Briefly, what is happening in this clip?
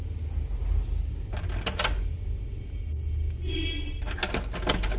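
Plastic facial-massager attachment heads and their moulded plastic tray handled: scattered clicks and taps as the heads are pulled out and knocked together.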